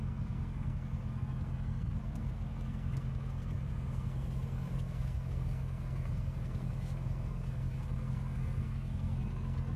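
Light single-engine airplane's piston engine and propeller droning steadily, heard from inside the cabin while the plane moves along the airport pavement.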